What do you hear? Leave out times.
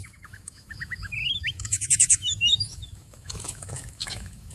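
Magpie-robin singing: varied whistles, chirps and short warbled phrases in bouts with brief pauses between them.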